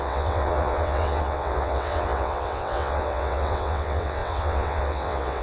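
Insects, crickets or katydids, chirping in a steady, evenly pulsing late-summer chorus, faint under a low rumble.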